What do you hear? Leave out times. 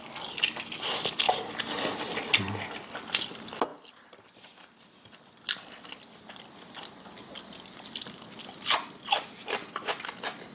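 Close-miked eating sounds of spicy braised pork backbone.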